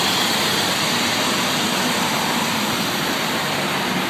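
Steady, even outdoor hiss with a faint low hum underneath, without change.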